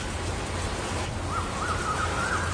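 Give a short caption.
Steady rain falling on leafy shrubs, an even hiss with a low rumble beneath it. A few brief high chirps come through now and then.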